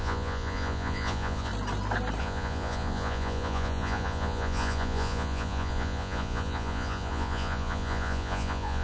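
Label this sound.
diesel engine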